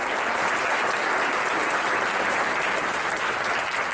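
Audience applauding, dense steady clapping at the close of a talk.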